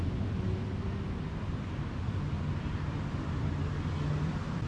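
A low, steady engine drone with a hum that holds a pitch, over a background of outdoor noise.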